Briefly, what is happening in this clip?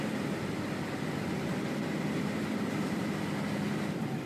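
Inside a Scania L113CRL bus, its 11.9-litre Scania DSC11 diesel engine and automatic gearbox running with road noise under way.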